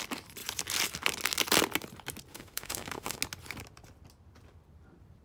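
Wrapper of an O-Pee-Chee hockey card pack being torn open and crinkled, a dense crackle that dies away about three to four seconds in as the cards come out.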